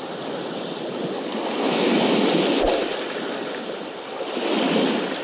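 Ocean waves washing in, two slow swells that rise and fade, with a single sharp click about two and a half seconds in.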